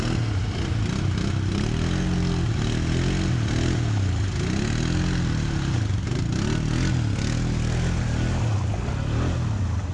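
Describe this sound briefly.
ATV engines revving hard through mud, the engine note rising and falling over and over.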